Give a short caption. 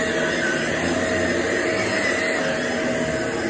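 Shark upright vacuum cleaner running steadily while it is pushed over carpet, its motor holding one steady whine.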